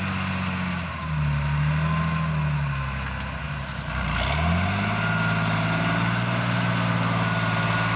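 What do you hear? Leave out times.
John Deere 8210T tracked tractor's six-cylinder diesel engine working under heavy ploughing load in soft, waterlogged ground.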